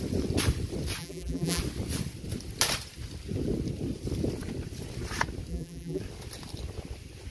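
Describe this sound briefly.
Grass and reeds rustling, with scattered sharp clicks, as someone works with their hands at a swamp's edge. A low rumble of wind on the microphone comes and goes.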